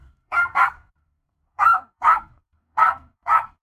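A dog barking: seven short, sharp barks, mostly in quick pairs about a second apart.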